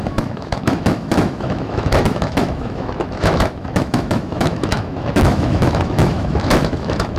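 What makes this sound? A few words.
fireworks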